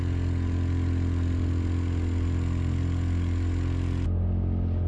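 Small boat motor running steadily as a fishing kayak cruises over choppy water, a low even hum with water rushing along the hull. About four seconds in, the upper hiss drops away suddenly.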